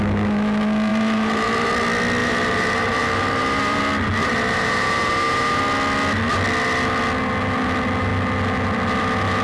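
Loud onboard sound of a Suzuki Hayabusa inline-four motorcycle engine powering a race car at full throttle. It rises in pitch as the car accelerates, with two quick upshifts about four and a half and six and a half seconds in. It then holds at high revs and drops away near the end.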